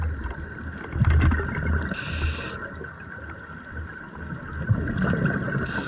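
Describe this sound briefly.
A scuba diver breathing underwater through an open-circuit regulator.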